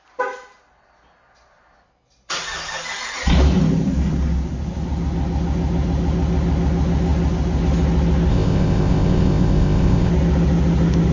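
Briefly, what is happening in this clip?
2022 Dodge Challenger R/T's 5.7-litre HEMI V8, with Dynomax Race Bullet resonators in place of the stock mufflers and the resonators deleted, remote-started warm.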